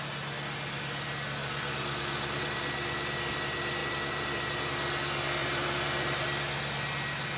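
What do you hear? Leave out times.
Ford Crown Victoria's 4.6-litre V8 idling steadily on fresh oil, with no ticking that the owner can hear.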